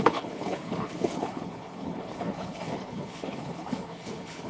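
Rivian R1T electric pickup crawling over a rough, rocky dirt trail, heard from inside the cab: no engine note, just an uneven rumble of irregular knocks and thumps from the tyres and suspension going over the ruts and stones, with a sharper knock right at the start.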